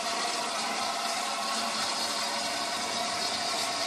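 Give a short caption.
Steady hiss of steam blowing off from the safety valves of LNER Peppercorn A1 Pacific steam locomotive 60163 Tornado as it moves slowly past.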